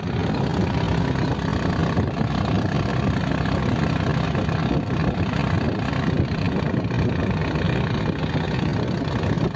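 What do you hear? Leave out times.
Motorcycle engine running steadily while riding, mixed with heavy wind and road rush on the microphone.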